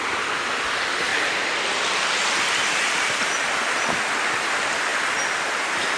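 River water rushing, a steady even hiss, with a few faint taps.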